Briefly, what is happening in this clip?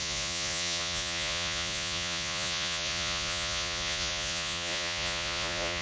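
Washed spinach leaves and stems sizzling in hot oil in a pan after being tipped in.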